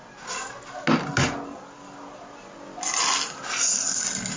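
Two sharp knocks about half a second in as a plate is set down on a table. From about two and a half seconds in comes plastic rustling and crinkling as a bagged loaf of sliced bread is handled.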